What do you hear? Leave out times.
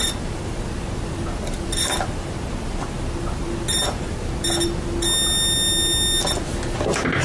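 Multimeter continuity beeper giving several short high beeps.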